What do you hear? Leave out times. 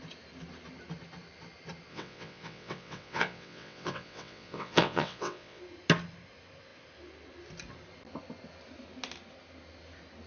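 A hand tool and a metal fan blower housing knocking and scraping against each other on a workbench.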